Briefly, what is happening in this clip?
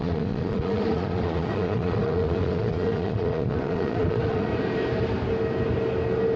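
Jet airliner engines running: a steady rush of noise with one held mid-pitched drone through it.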